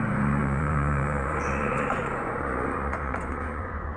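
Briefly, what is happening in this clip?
Motor vehicle passing on a street.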